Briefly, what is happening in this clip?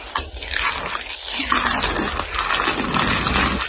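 A plastic courier mailer bag being peeled and torn open by hand, its plastic crinkling and rustling.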